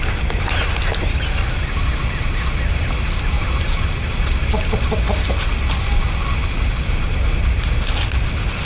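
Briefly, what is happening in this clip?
Rooster clucking a few times, with scattered short clicks over a steady low rumble.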